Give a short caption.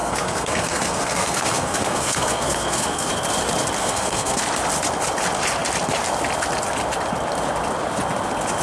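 Welsh ponies' hooves clattering on hard ground.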